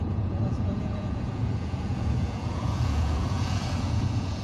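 Road noise heard from inside a moving vehicle: a steady low rumble of tyres and engine, with a hiss that swells briefly about three seconds in.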